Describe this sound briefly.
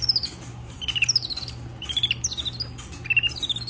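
Young capuchin monkeys chirping.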